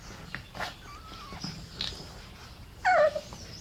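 Dogue de Bordeaux puppies about three weeks old whimpering while being handled. A faint wavering squeak comes about a second in, then a loud high-pitched squeal that falls in pitch about three seconds in, and another starts just at the end.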